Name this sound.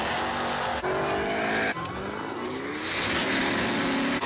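race car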